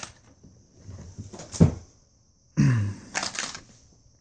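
Clear plastic lure package being handled and turned in the hand: a couple of clicks, then two short stretches of rustling and knocking, about a second in and again near three seconds.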